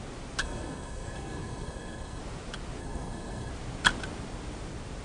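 Three short, sharp clicks from airsoft fire, spaced about two seconds apart, with the loudest about three and a half seconds in, over a faint steady hiss.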